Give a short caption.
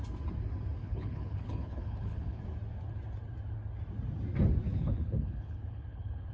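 Slow train movement during shunting on the Alishan Forest Railway: a diesel locomotive's engine runs with a steady low hum.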